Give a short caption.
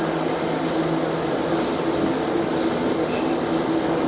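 A ChME3T shunting locomotive's six-cylinder diesel engine running with a steady hum as it pulls a passenger train slowly along the platform.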